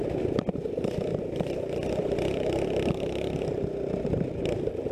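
Small engine of a go-kart running under throttle while driving over rough ground, with a few sharp knocks along the way.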